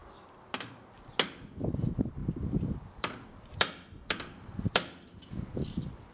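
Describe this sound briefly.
Sharp, irregular knocks and taps as a forged axe is hafted: the wooden handle and steel head are struck against a steel anvil to seat the head, with a few duller thumps in between.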